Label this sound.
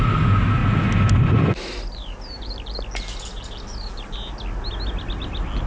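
train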